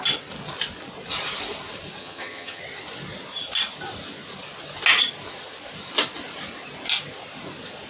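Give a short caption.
A metal spoon clinking and scraping against a ceramic bowl as pieces of fruit are pushed out into a pot of syrup. About eight sharp separate clinks come at uneven intervals.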